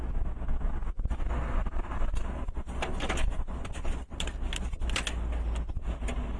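Steady low road and wind rumble of a car driving at highway speed, picked up by a dashcam microphone. A quick, irregular run of sharp ticks and clicks comes through about two and a half to five seconds in.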